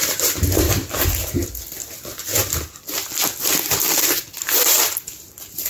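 Plastic sleeve and padded mailer bag crinkling and rustling as a rolled canvas is pushed into the mailer and its end is folded over, in irregular bursts that are loudest about three and a half to four and a half seconds in.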